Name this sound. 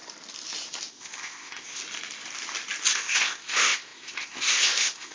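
wrapping paper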